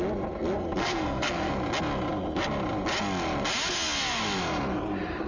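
Superbike engine revved repeatedly in neutral: a string of quick rising-and-falling blips, the biggest and highest about three and a half seconds in, then settling back toward idle near the end.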